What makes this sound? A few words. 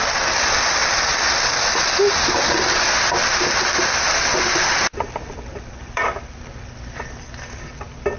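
frying pan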